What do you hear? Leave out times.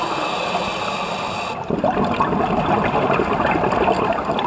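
Scuba diver breathing through a regulator underwater: a short hissing inhale.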